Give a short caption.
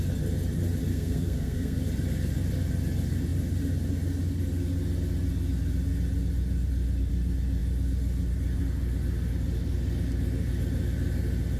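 LS-swapped Chevy Apache pickup's V8 idling just after a cold start, breathing through shorty headers, 3-inch stainless exhaust and two Flowmaster Super 44 mufflers.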